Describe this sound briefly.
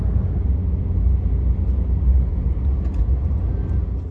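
A small car heard from inside its cabin at highway speed, its engine working hard near full throttle under a loud, steady low rumble of road and wind noise.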